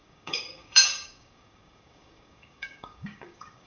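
Swing-top glass bottle being opened: two sharp, ringing glass clinks about half a second apart, the second the louder, as the stopper is flipped off. They are followed near the end by a few small clicks and a dull knock as the bottle is handled and tipped to pour.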